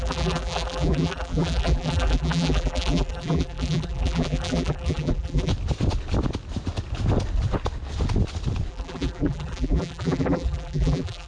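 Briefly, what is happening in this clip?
A Paso Fino horse's hooves crunching through deep dry fallen leaves at a quick, even gait, a steady run of rustling footfalls over a low rumble.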